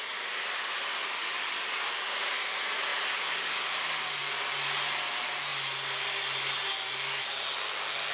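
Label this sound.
angle grinder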